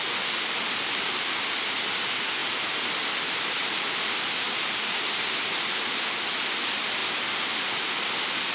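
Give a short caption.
Waterfall rushing: a steady, dense roar of falling water.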